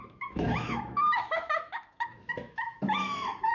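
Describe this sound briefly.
A string of high whining whimpers and short yelps, rising and falling in pitch.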